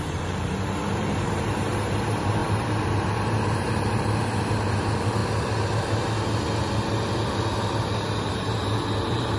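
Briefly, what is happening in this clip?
Heavy diesel engines of a BEML crawler bulldozer and a BEML BE1000 hydraulic excavator working under load, a steady low drone.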